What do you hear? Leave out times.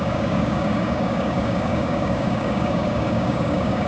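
Steady low hum with an even hiss over it, unchanging and without separate knocks or clicks.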